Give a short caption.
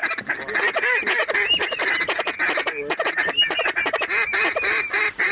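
Canada goose honks and clucks.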